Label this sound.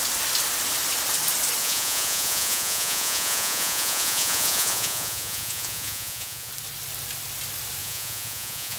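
thunderstorm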